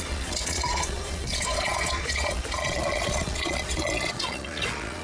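Homemade ginger drink poured from a glass jug into a glass bottle, the liquid splashing and gurgling as the bottle fills.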